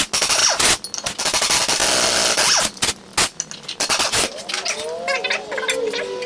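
Pneumatic impact wrench hammering on a bolt in a brake rotor and hub assembly. It rattles in several short bursts, then runs steadily for about a second and a half, with one more short burst about three and a half seconds in. Lighter metal clatter follows.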